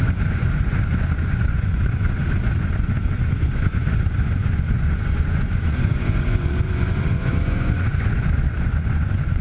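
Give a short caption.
KTM adventure motorcycle's V-twin engine running at road speed under heavy wind buffeting on the microphone.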